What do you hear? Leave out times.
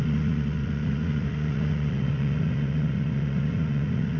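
Motorboat engine running steadily under way.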